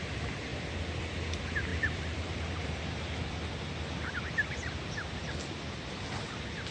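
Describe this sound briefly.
Steady rushing of a waterfall, with Canada goose goslings peeping in short, high, rising chirps a few times.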